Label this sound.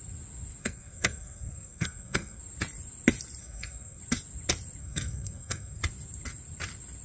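sickle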